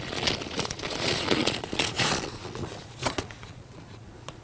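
White fabric-like plastic wrapping crinkling and rustling as it is pulled off a camcorder, dying away after about two and a half seconds, followed by a few light clicks.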